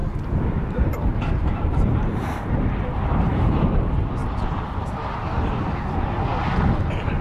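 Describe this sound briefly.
Wind rumbling on the microphone, rising and falling, with distant voices of players calling on a football pitch.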